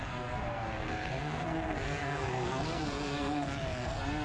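Suzuki AX115 motorcycle engine working under racing throttle on a motocross track, its pitch rising and falling repeatedly as the rider rolls on and off the throttle, with a steady rush of wind over the camera.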